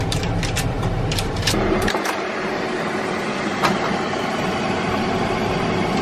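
A fork's metal tines press and tap along the pastry edges on a paper-lined baking tray, making a quick run of light clicks. Then comes the steady hum of a combination microwave oven's cooling fan, with a single sharp click about three and a half seconds in.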